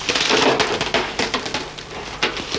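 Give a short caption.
Irregular scraping, creaking and knocking of a glued-in car window pane being cut and pried loose from its body opening.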